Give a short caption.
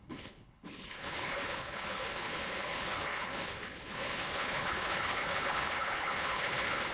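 Paint spray gun hissing as the ceiling is sprayed, in on-off bursts as the trigger is pulled and released.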